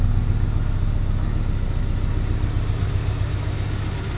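1988 Saab 900 Turbo's four-cylinder engine idling steadily as it warms up after a hard start, with an even low pulsing note.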